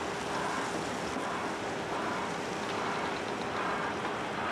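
Airbus A321neo airliner's twin jet engines at takeoff power during the takeoff roll, heard from a distance as a steady, even rush of engine noise with a faint steady hum.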